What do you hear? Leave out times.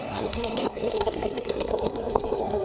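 Mountain bike being ridden over a dirt trail, heard through a bike- or helmet-mounted camera: a steady loud rush of wind noise and rattling from the bike.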